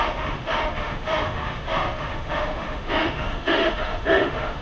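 A cat making a rapid run of short, breathy calls, about three a second.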